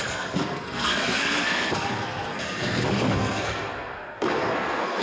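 Radio-controlled monster truck's electric motor whining as it drives and jumps off ramps, with a sharp knock from a landing about two seconds in.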